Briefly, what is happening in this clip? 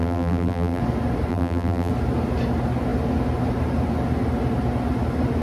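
Steady hum of commercial kitchen machinery: a constant drone with several held tones.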